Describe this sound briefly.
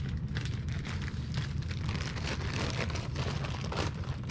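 Thick plastic vacuum-seal packaging crinkling and rustling in irregular spells as it is handled and pulled at to tear it open.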